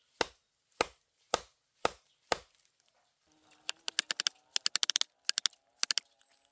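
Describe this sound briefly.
Chopping with a blade on wood.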